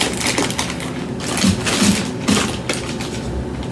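Plastic snack bags being handled: light crinkling with many small clicks and a few louder taps, going quieter near the end.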